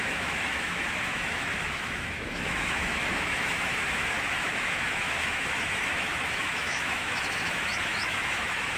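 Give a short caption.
Steady heavy rain falling, a dense even hiss, with faint short bird chirps now and then.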